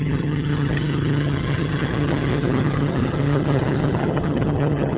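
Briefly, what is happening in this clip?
Motorcycle engine running steadily under way.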